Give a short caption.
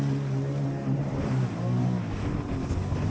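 Sea-Doo Spark Trixx jet ski's three-cylinder Rotax engine running hard at speed. Several times the engine note drops and climbs back as the throttle is eased and reapplied through turns. Water spray and wind hiss along with it.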